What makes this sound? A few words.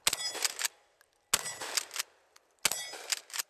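shotgun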